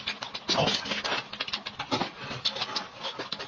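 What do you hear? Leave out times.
Two people eating boiled dumplings noisily, with wet slurping, chewing and breathing, and many short clicks of chopsticks and a spoon against the dishes.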